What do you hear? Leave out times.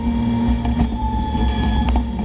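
Bobcat E10 mini excavator's diesel engine running steadily with its hydraulics working as it digs out a palm stump, with a few sharp knocks along the way.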